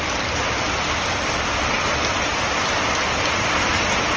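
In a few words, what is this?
rain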